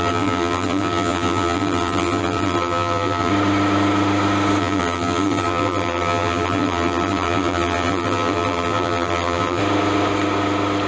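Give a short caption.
Drilling machine running steadily at about 500 rpm while a 1.5 mm bit with cutting paste bores slowly into the head of a socket head cap screw for a safety-wire hole: an unbroken motor hum holding a few fixed tones.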